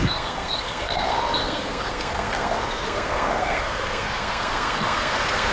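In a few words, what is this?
outdoor ambience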